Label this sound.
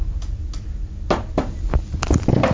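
toy dollhouse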